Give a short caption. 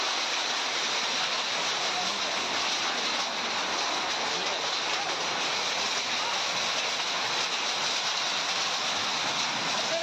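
Heavy rain and hail pelting down in a hailstorm: a dense, steady hiss of falling water and ice that does not let up.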